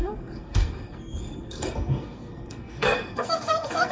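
A few sharp clinks and knocks of metal kitchenware: a metal measuring cup and spoon against a stainless steel mixing bowl.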